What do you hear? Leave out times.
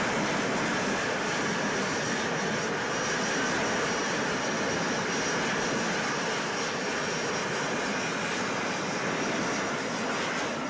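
F-35B jet engine and lift fan running loud in short-takeoff/vertical-landing mode, with a high whine over the jet noise.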